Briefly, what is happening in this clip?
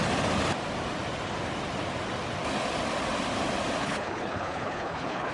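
Waterfall and river cascades rushing steadily over rock ledges.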